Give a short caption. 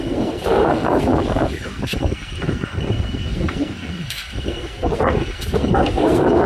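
Large fire burning through a building and trees.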